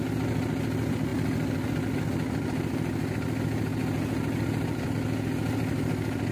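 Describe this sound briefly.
Band sawmill running steadily while it saws through a large log: a continuous machine drone with the blade working in the wood.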